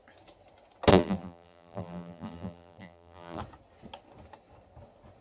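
Hard plastic clicks and knocks from handling a Spin Master BB-8 toy's ball body and its charging cable, with one sharp knock about half a second in, louder than the rest, then a run of smaller clicks and rubbing.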